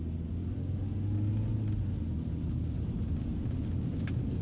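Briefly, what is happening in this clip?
Car engine and tyre noise heard from inside the cabin as the car pulls away from a stop.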